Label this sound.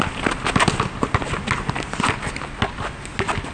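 basketball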